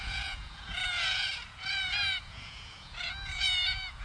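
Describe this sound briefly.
A flock of red-tailed black cockatoos calling.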